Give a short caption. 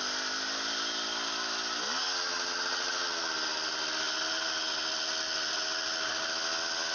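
1973 Suzuki TC 125's two-stroke single-cylinder engine running at low speed, its pitch rising and falling as the throttle is worked.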